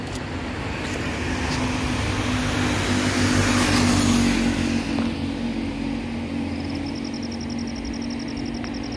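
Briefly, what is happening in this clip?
Outdoor road traffic: a steady low engine hum.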